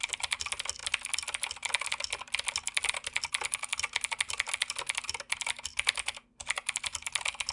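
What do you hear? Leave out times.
Typing on a Keychron K8 mechanical keyboard with Gateron Blue clicky switches.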